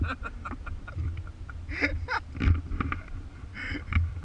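Wind rumbling and buffeting on the camera microphone, with brief muffled voices of people standing nearby.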